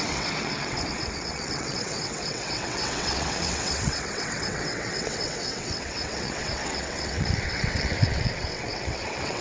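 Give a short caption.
Crickets chirping in a steady, even rhythm over a soft wash of calm sea lapping on a pebble beach.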